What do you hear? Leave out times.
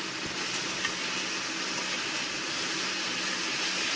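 Spaghetti sizzling steadily in a frying pan on a gas hob while being tossed with metal tongs, which click against the pan a few times.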